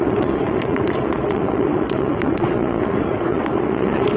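Scattered small clicks and light rustling over a steady low background rumble.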